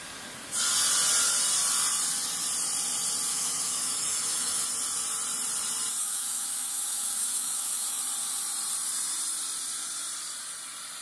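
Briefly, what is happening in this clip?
CKDQ bridge saw running, its noise building gradually.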